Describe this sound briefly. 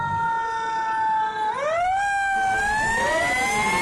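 Several fire engine sirens wailing at once as a line of trucks passes close by, their overlapping pitches sliding up and down.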